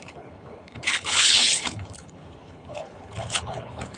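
Bolo knife scraping along coconut leaf midribs to strip them clean for a tingting broom. One long scrape comes about a second in, and a few short scrapes come near the end.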